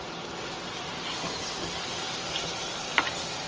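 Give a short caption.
Curry sizzling and simmering in an aluminium pot on a gas hob, with a wooden spoon stirring and knocking now and then against the pot.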